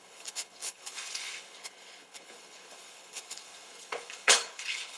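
A ceramic plate and a utensil clinking as they are set down on a granite countertop: mostly soft handling, then three or four sharp clinks in the last second and a half, the last one ringing briefly.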